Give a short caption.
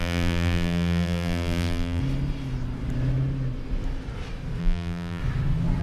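A pickup truck's engine revving hard under full load as it climbs a steep, soft sand dune.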